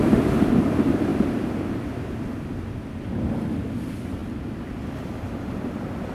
南田村, Daren Township - sound of the waves
In the circular stone shore, The weather is very hot
Zoom H2n MS +XY